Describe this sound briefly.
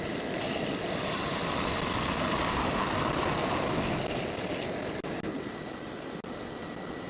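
Bowl gouge cutting the inside of a spinning ash bowl on a wood lathe: a continuous hissing rasp of shavings being cut, swelling and easing as the tool is swept through the wood.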